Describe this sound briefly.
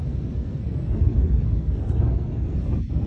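Steady low rumble and buffeting picked up by a phone's microphone while the phone is swung about.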